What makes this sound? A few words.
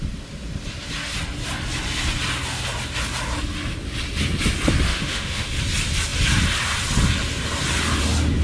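hose spray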